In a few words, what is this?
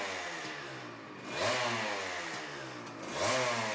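motorcycle engine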